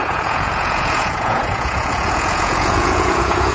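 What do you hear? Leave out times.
Tractor engines running steadily at work in the field, with a couple of brief knocks from the machinery.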